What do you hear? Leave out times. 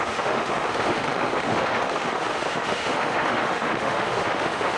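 BMW F800GS motorcycle's 798 cc parallel-twin engine running steadily while riding through rock-cut tunnels, mixed with wind noise on the microphone.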